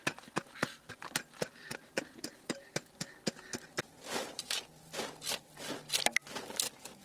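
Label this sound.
stones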